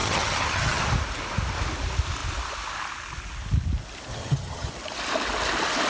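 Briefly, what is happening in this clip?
Small waves washing up on a sand and pebble shoreline.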